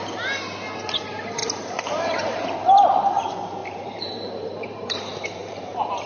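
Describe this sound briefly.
Badminton rally in a large, echoing hall: repeated sharp racket strikes on the shuttlecock and footwork on the court, at an irregular pace.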